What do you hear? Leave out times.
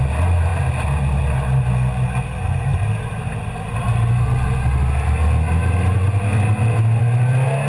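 2005 Suzuki GSX-R1000's inline-four engine heard from the rider's seat.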